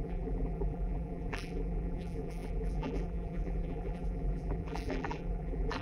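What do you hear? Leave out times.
A steady low hum throughout, with a few scattered light clicks and taps of small objects being handled while gluing.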